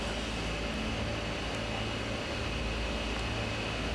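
Steady low mechanical hum with a faint hiss over it, unchanging throughout.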